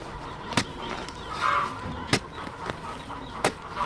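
Three sharp tool strikes, evenly spaced about a second and a half apart, with birds calling between them.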